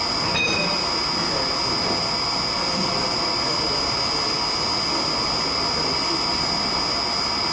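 CNC wood lathe running: a steady machine noise with a constant high-pitched whine, and one sharp metallic click about half a second in.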